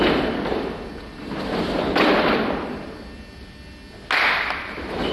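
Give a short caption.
A group of fencers' feet stamping and shuffling on the sports-hall floor together during a footwork drill, in several surges that start suddenly.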